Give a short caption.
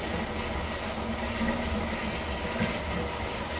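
Aquarium filter running: a steady rush of moving water over a low hum, with a few faint steady tones.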